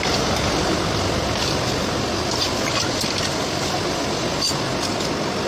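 Light clicks and taps of a plastic Bluetooth speaker's casing and parts being handled, with a cluster of them a little past the middle and one sharper click near the end, over steady background noise.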